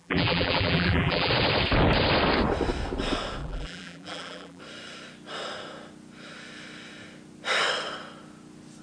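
A loud rushing blast of noise, broken briefly twice, falls away about two and a half seconds in. It is followed by a person in a space helmet gasping for breath, short breaths every half second to a second with one sharper gasp near the end, over a faint steady hum.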